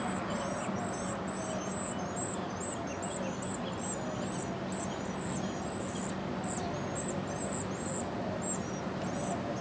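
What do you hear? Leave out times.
Carolina wren nestlings begging.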